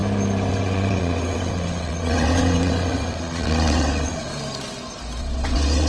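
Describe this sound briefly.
CAT D6R XL crawler dozer's diesel engine running steadily as the machine works soil on the slope.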